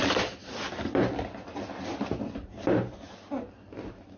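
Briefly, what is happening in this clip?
A cardboard box being opened by hand: irregular scrapes, taps and rustles of cardboard as the lid is prised open.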